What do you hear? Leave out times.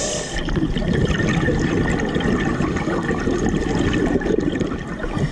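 A scuba diver breathing through a regulator underwater.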